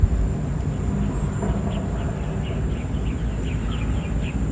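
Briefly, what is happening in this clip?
Steady high-pitched insect drone.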